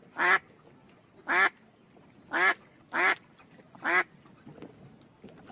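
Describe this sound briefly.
Duck quacking.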